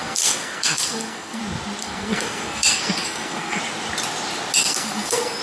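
A spoon clinking against a small ceramic bowl while scooping food: several separate sharp clinks, one of which rings on briefly about four and a half seconds in.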